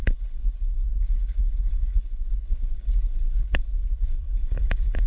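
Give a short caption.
Wind rumbling and buffeting against the microphone of a camera carried by a skier going downhill, with skis hissing over the snow. Scattered sharp clicks and knocks come through, some in quick clusters.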